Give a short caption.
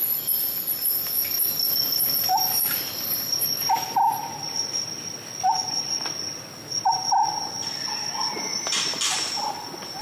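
Insects trilling steadily in a natural ambience.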